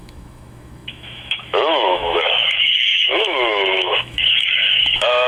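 A voice heard over a telephone line, thin and narrow, with a steady line hiss that comes in about a second in.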